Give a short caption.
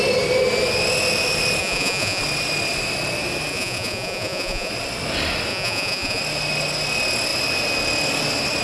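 Art-Tech UFO, a small electric four-channel coaxial RC helicopter, with its motors and rotors giving a steady high whine as it flies.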